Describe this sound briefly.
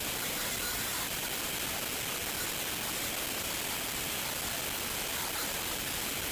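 Loud, steady hiss that holds an even level, with no distinct events in it.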